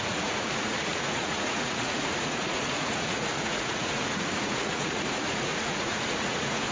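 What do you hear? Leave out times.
Mountain stream rushing over rocks and shallow rapids: a steady, even rush of water.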